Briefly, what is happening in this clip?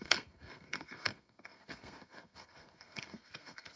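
Hard plastic DVD case and discs being handled.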